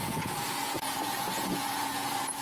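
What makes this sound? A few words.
woodworking machine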